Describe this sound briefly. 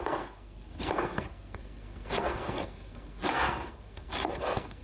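Chef's knife slicing through a courgette on a wooden cutting board.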